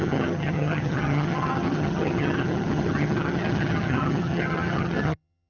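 Dirt late model race car's V8 engine idling steadily, with an announcer's voice over the public-address system on top; all sound cuts off suddenly near the end.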